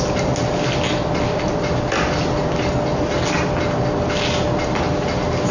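A person chewing a mouthful of turkey club sandwich: soft mouth clicks and smacks, with one sharper click about two seconds in, over a faint steady hum.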